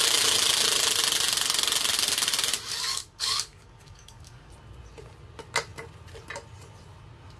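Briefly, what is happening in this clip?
Impact wrench hammering on the threaded rod of a screw-type coil spring compressor, turning it to compress or release a strut's coil spring.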